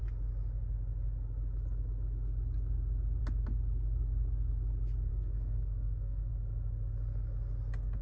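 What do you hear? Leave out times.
The 2023 BMW M5 Competition with its twin-turbo 4.4-litre V8 running steadily, a constant low rumble with no revving.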